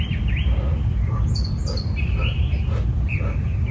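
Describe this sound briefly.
Small birds chirping and calling again and again over a steady low background rumble.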